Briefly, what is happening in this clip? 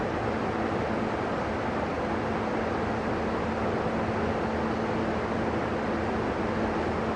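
Steady hiss of air conditioning inside a Toei 10-300 series subway car, with a faint low electrical hum. No motor whine or wheel noise: the train is standing at the platform.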